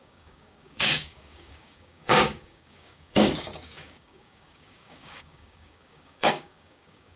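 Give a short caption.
Hard objects knocked down on a wooden worktable.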